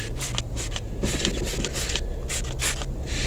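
A few faint, short hissing squirts from a plastic trigger spray bottle of Turtle Wax Luxe Leather cleaner and conditioner, sprayed onto a vinyl truck dashboard.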